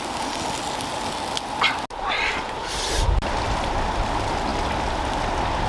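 A young monkey's short, high, wavering squeal of about a second, a little over two seconds in, over a steady outdoor hiss.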